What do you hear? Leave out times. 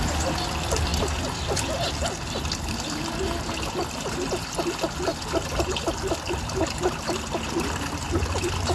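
Water trickling steadily into a duck pond.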